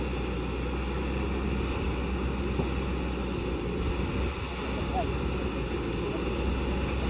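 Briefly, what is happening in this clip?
Kobelco SK200 hydraulic excavator running steadily while digging, its diesel engine droning with a higher whine over it.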